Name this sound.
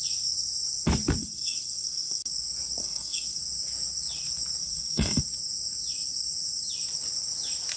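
insects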